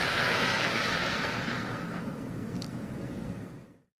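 A woman's long, slow exhale through pursed lips, a calming breathing exercise, heard as a breathy hiss close on a clip-on microphone that gradually fades away over about four seconds.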